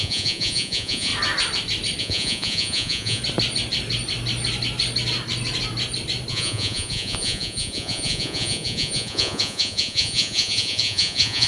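Small birds calling in alarm with rapid, steady, high chirping, a sign of a predatory bird circling near their nest.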